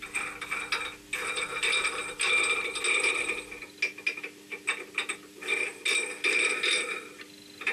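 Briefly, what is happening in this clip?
Bronze vise nut spun by hand along its threaded screw, clicking and rattling on the thread in irregular bursts. The threads are well worn, so the nut rattles loosely.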